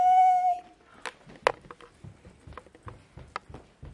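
A woman's high, drawn-out "yeah!" held on one pitch for about a second. Then come irregular light clicks and soft thumps of footsteps and handling as the camera is carried along.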